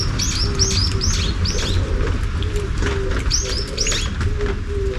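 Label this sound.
songbird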